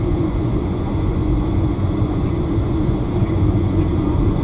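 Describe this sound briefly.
Steady cabin noise inside a Boeing 757-300 with its jet engines at idle while taxiing: a constant hum and low rumble with a few faint, thin high tones above it.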